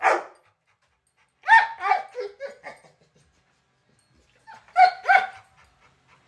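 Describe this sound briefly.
Pit bull-type dog in a wire crate vocalizing in three bouts of short, high-pitched cries, each bout starting high and dropping in pitch. The first bout is the longest, at about five cries.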